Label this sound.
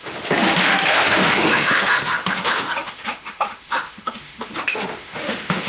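crash and laughter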